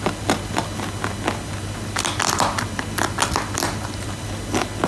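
A lop-eared rabbit crunching and nibbling a hard treat: faint, irregular small crunches, coming thicker and faster about two to four seconds in.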